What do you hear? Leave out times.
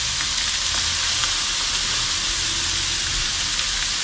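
Fish fillets sizzling on a hot, lightly buttered electric grill plate as more pieces are laid down.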